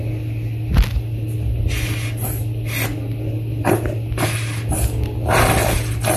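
A hand-squeezed tube of tile grout spurting and sputtering from its nozzle as paste and trapped air are pressed into a tile joint, in a string of short hissing bursts with the longest near the end. There is a sharp click a little under a second in.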